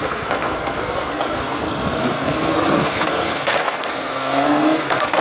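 Mitsubishi Lancer Evolution's turbocharged four-cylinder engine revving hard around an autocross course, rising in pitch twice, with sharp cracks and pops from its anti-lag system over a constant rough noise.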